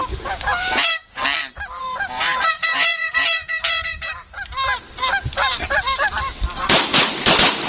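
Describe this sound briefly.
Canada goose honks and clucks, many short calls in quick runs, going on throughout.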